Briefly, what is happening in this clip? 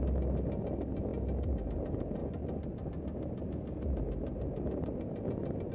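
Yamaha FZS V3 motorcycle's 149 cc single-cylinder engine running at a steady highway cruise, mixed with a loud, steady rush of wind on the microphone and irregular low wind buffeting.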